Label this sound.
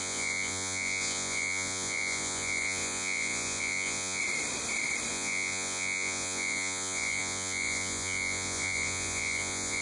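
cricket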